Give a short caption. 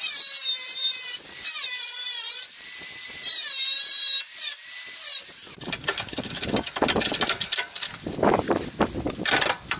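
Angle grinder cutting the steel body of a ZAZ-968 around the tail-light opening. The motor whine dips in pitch and recovers again and again as the disc bites.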